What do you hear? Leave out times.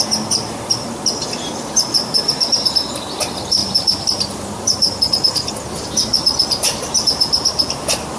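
Dark-eyed junco giving high, rapid twittering trills, in short runs again and again, with a few faint clicks.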